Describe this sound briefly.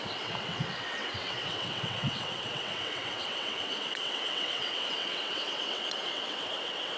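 Insects droning steadily at a high pitch over an even background hiss.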